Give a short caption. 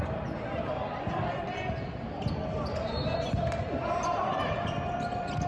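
Volleyball being served and hit during a rally, sharp ball impacts in a large echoing gym.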